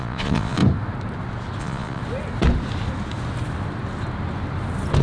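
Car door knocks over a faint steady outdoor background as the driver's door of a sedan is opened and shut: four short sharp knocks, the loudest about half a second in and about a second before the end.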